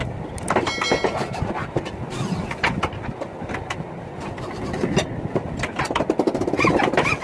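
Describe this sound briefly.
Carpentry on particle board: repeated knocks, taps and clatter as the panels are handled and fitted.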